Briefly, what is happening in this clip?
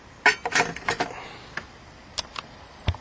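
Metal clinks, knocks and scrapes of small camping cookware and stove parts being handled.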